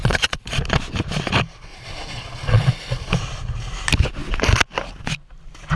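Snowboard sliding and scraping over snow, with a low, uneven rumble of wind buffeting the action camera's microphone. Sharp knocks and rattles come throughout from the handheld camera pole, the loudest about a second from the end.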